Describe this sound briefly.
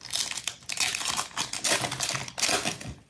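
Foil wrapper of a Donruss Optic basketball card pack being torn open and crinkled by hand.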